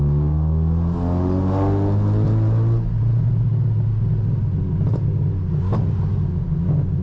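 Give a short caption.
Mk1 Ford Focus engine through a loud aftermarket exhaust, heard from inside the car as it pulls away while still cold.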